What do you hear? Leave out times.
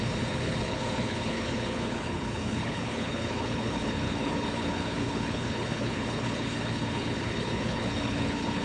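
Ship's deck crane machinery running steadily while hoisting a heavy load: a constant mechanical drone with a steady whine over it.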